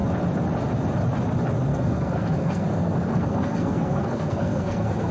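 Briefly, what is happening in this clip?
Narrow-gauge locomotive running steadily along 2-foot-gauge track, heard from its cab: a continuous low rumble from the drive and the wheels on the rails, with a faint steady hum above it.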